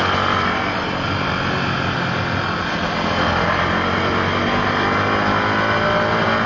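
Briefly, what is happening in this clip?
Yamaha MT-15's 155 cc single-cylinder engine heard onboard while riding, the revs falling off and picking up again through gear changes and throttle changes.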